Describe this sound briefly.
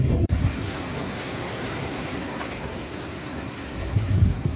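Gusty storm wind buffeting the microphone in uneven low rumbles.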